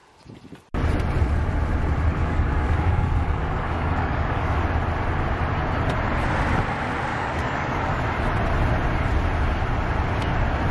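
Car cabin noise at highway speed: a steady deep engine and road rumble under a broad rush of tyre and wind noise. It cuts in abruptly about half a second in, after a moment of faint outdoor quiet.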